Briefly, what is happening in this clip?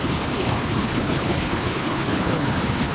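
Small waterfall cascading down a rock chute into a pool: a steady, unbroken rushing of falling water.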